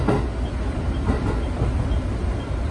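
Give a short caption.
Electric commuter train running along the line, heard from inside the driver's cab. A steady low rumble of motors and wheels is broken by irregular clicks and clacks of the wheels over rail joints.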